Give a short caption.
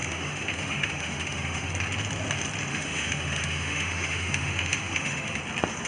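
Steady hiss with a low rumble from cooking on a gas stove.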